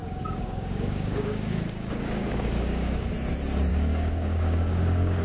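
Motorcycle engine running steadily, a low drone that grows louder about three and a half seconds in and cuts off suddenly just before the end.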